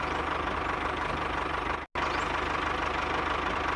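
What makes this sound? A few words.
tractor engine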